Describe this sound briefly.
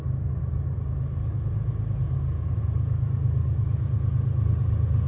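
CSX ES44AC-H diesel locomotives approaching at the head of a freight train, their low engine rumble growing steadily louder.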